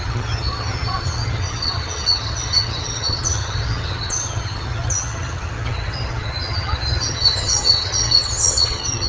Martha-Stein-Weg, Bad Berka, Deutschland - A Feint Sign Of Spring Germany: Woodpecker in Space
Binaural recording of a feint sign of Spring 2021 in a Park in Germany. A Woodpecker can be heard in the right channel. There is a perception of height with the subtle calls of other birds. Date: 20.02.2021.
Recording technology: BEN- Binaural Encoding Node built with LOM MikroUsi Pro (XLR version) and Zoom F4.
Thüringen, Deutschland, 20 February 2021, 13:15